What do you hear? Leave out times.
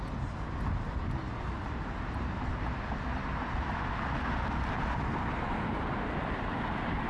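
A vehicle passing on a city street.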